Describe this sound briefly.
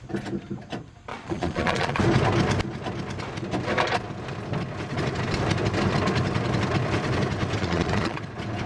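A few knocks.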